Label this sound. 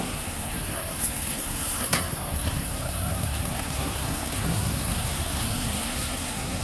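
truck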